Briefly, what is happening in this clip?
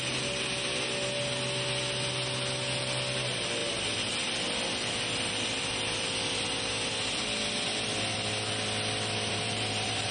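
Milling machine cutting metal with an indexable-insert milling cutter.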